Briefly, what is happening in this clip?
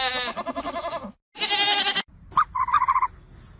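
A string of separate animal calls, among them a rooster crowing.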